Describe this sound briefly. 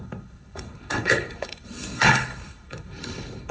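Scattered clicks and knocks of plastic speaker parts being worked by hand with a small tool, with faint rustling between them.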